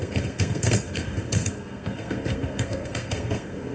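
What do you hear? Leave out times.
Typing on a keyboard: light, irregular key clicks.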